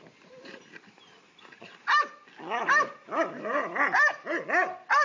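Belgian Malinois barking excitedly in a rapid run of short, high barks, about three a second, starting about two seconds in after a quieter stretch: demand barking, eager for the ball.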